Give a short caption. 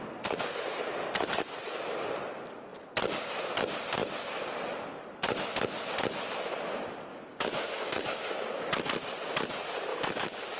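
Gunfire in fast strings of shots, first from a rifle.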